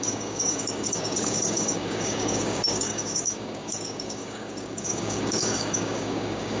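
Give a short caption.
Small bell jingling in short, irregular bursts, shaken by a cat at play.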